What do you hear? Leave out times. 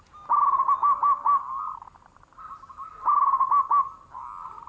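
Local zebra dove (perkutut) cooing.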